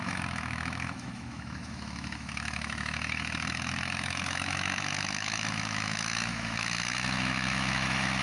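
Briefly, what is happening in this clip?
Yanmar YM3000 tractor's three-cylinder Yanmar 3T84 diesel running steadily while it pulls a round straw baler.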